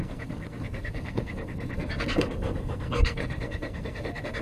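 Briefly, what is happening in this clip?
Belgian Malinois panting close by.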